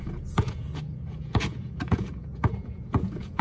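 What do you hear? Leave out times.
Basketball dribbled hard and low on asphalt in an under-drag drill.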